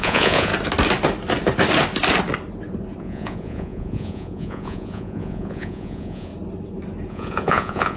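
Paper flour bag crinkling and rustling as it is handled for about three seconds, then quieter scattered handling sounds, with a brief rustle again near the end.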